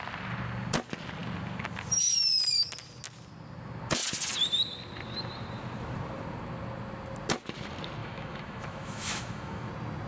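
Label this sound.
Roman candle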